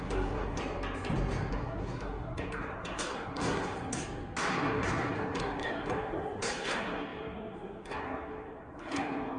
Saint-Aubin-lès-Elbeuf, France - Footbridge
We are both playing with a metallic footbridge.
19 September 2016